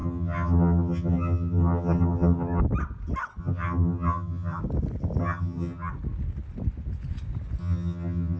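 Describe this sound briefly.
A mob of Poll Dorset × Merino lambs on the move across a dirt yard: a dense rumble of many hooves.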